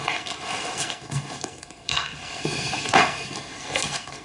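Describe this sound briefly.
Playing cards and casino chips handled on a felt blackjack table: used cards swept up and new ones slid out of a plastic dealing shoe, with scattered sharp clicks.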